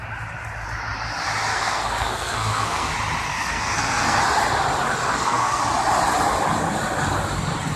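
A passing vehicle's rushing noise that swells over a few seconds and stays up, its pitch sliding slowly down, over a steady low rumble.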